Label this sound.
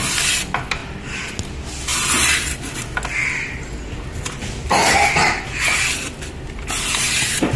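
vegetable peeler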